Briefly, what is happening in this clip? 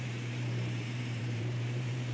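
Beechcraft Baron's twin piston engines and propellers droning steadily on a landing approach, heard inside the cabin: a strong low hum under a rushing noise, wavering slightly in level.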